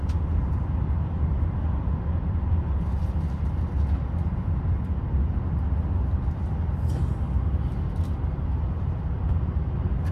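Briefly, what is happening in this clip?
TGV high-speed train running, heard from inside the coach: a steady low rumble of wheels on the rails, with scattered faint ticks.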